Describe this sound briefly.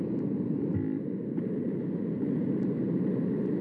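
Steady low rushing background noise coming through the video-call audio, with a few faint ticks.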